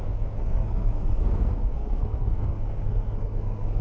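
Motorcycle cruising steadily at highway speed, about 65 mph: a constant low engine drone under heavy wind rush on the rider's microphone.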